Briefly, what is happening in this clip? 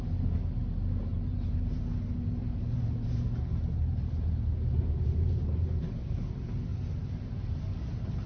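School buses running and pulling away close past a car, a low engine rumble heard from inside the car.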